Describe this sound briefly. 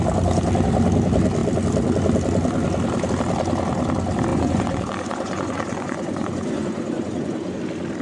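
Junkers Ju 52 trimotor's radial engines running on the ground, a steady rough drone with a fast beat.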